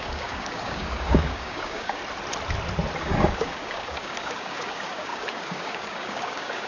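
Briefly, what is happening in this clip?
Flowing water of a limestone spring creek, rippling close by, with low rumbles that come and go and occasional light splashes and knocks.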